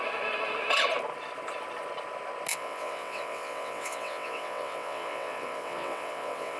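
Metal suturing instruments and thread being handled during suture practice on a silicone pad: soft scrapes near the start and a sharp click about two and a half seconds in, over a steady room hum with a constant high tone.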